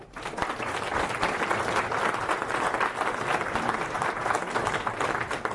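Audience applauding at the end of a conference talk, dense clapping that builds up within the first second and tails off near the end.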